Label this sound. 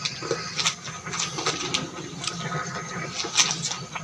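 knife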